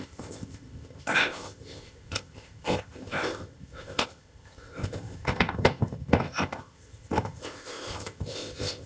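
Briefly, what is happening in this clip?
Flathead screwdriver prying plastic push-in fasteners out of a car's plastic splash shield: irregular clicks, taps and scrapes of metal on plastic.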